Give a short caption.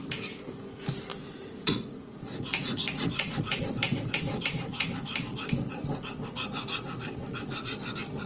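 A steel knife blade stroked back and forth across a wet whetstone: a rhythmic gritty rasping, uneven in loudness.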